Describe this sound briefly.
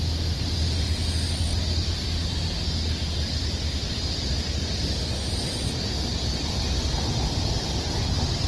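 Insects droning steadily.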